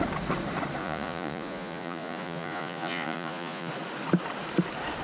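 Steady rushing noise like flowing river water, with two short knocks near the end.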